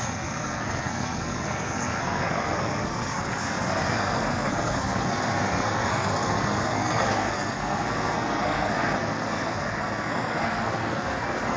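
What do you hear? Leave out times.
Helicopter running close by: a continuous rush of engine and rotor noise with a thin, high turbine whine above it, slowly growing louder.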